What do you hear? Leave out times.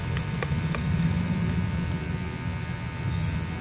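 Radio-controlled model excavator's electric motors whirring steadily as it works its boom and bucket in the soil, with a few scattered ticks.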